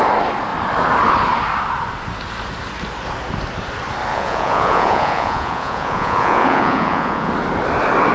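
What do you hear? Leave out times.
Road traffic heard from a bicycle on the road shoulder.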